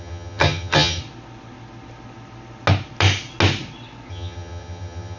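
A wood chisel struck with a mallet to chop into the corner of a wooden frame: five sharp knocks, two about half a second in and three quick ones between about two and a half and three and a half seconds in.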